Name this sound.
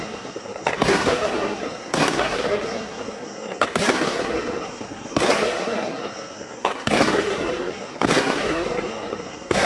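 firework cake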